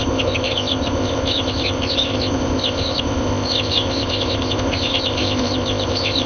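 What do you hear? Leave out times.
A brood of young chicks peeping: many short, high, falling chirps scattered throughout, over a steady low hum.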